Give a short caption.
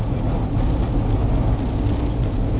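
Steady car road and engine rumble picked up inside the car by a G1W dashcam's built-in microphone, with a hiss over it and a few faint crackles: the crackling and hissing fault of this recorder's audio.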